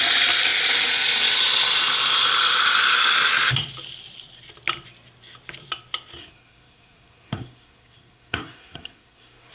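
Bathroom faucet running water into a sink basin, a steady hiss that stops abruptly about three and a half seconds in as the tap is shut off. After that, a few light knocks and clicks of a plastic cup against the porcelain sink.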